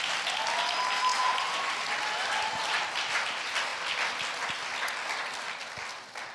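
Congregation applauding, a dense clatter of many hands clapping that dies away near the end.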